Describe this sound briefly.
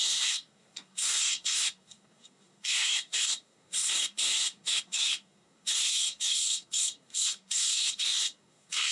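Siphon-feed airbrush spraying black paint, hissing in bursts as the trigger is pressed and released.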